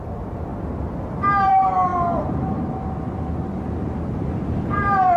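Snow leopard calling twice: two drawn-out yowls, the first about one and a half seconds in and the second near the end, each sliding down in pitch, with a faint echo lingering after them. A mating-season call, the only time of year adult snow leopards call to each other.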